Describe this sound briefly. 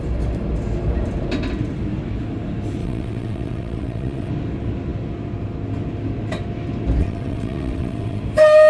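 Regional passenger train running, heard from inside just behind the driver's cab: a steady rumble of the running gear.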